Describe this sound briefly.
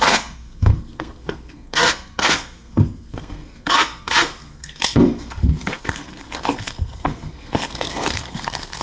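Trading-card packaging being torn open and crinkled.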